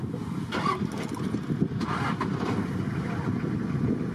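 A motor engine running with a steady low rumble, with brief hissing bursts about a second in and again around two seconds in.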